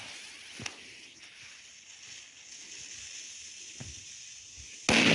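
A half-gram mini Dumbum firecracker's fuse hissing steadily, then a single sharp bang about five seconds in.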